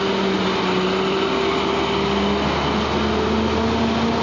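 Steady drone of a motor running close by, a constant hum that rises slightly in pitch about three seconds in, over a noisy rush.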